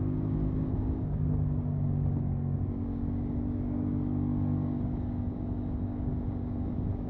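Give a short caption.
Aprilia Tuono 660's 659 cc parallel-twin engine under way, heard from the rider's seat. The revs climb and fall repeatedly with short breaks between climbs.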